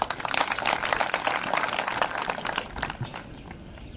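Crowd applauding, a dense patter of many hands clapping that dies away about a second before the end.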